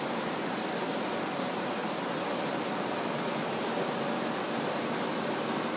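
Wallpaper printing press running steadily, a constant, even machine noise with no distinct knocks or changes.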